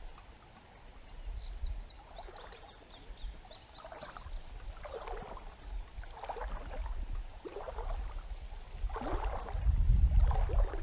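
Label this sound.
wading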